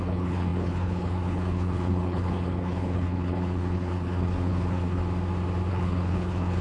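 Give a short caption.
Engine and propeller of a single-engine light aircraft droning steadily in flight, heard inside the cockpit as a loud, even hum.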